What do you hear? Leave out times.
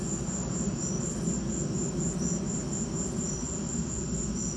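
Crickets chirping steadily: a continuous high trill with regular chirps on top.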